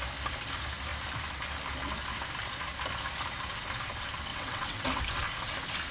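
Chicken pieces and potato chunks deep-frying in hot oil, a steady sizzle and bubbling, with metal tongs clicking against the pan now and then. A short low tone sounds near the end.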